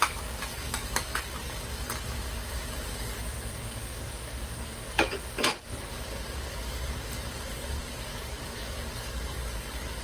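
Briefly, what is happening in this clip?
Sliced hot dogs and corned beef sizzling as they fry in a wok, stirred with a spatula that clinks and scrapes against the pan. A few clinks come early.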